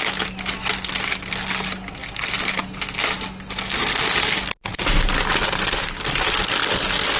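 Clear plastic bag crinkling as hands handle and open it around a bundle of diamond painting drill bags: irregular crackles that grow denser after about five seconds.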